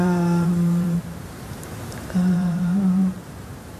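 A person's voice making two long, level "uhh" hesitation sounds while searching for words, each about a second long, the second starting about two seconds in.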